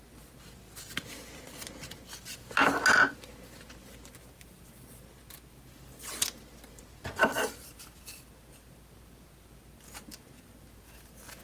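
Paper release liners being peeled off Command adhesive strips and the strips pressed onto a plastic disc: a few short crackling, rustling handling sounds, the loudest about two and a half seconds in, with two smaller ones a few seconds later.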